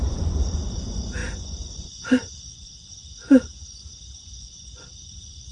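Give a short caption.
Steady, faint chirring of night insects such as crickets, with a handful of short, faint sounds over it.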